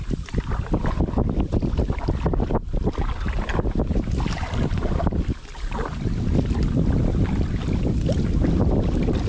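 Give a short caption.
Wind buffeting the camera microphone in an uneven low rumble, over the splash and drip of a double-bladed kayak paddle dipping into the water stroke after stroke.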